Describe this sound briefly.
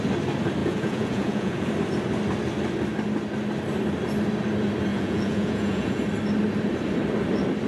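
Freight train of covered hopper cars rolling past, a steady rumble and clatter of steel wheels on rail.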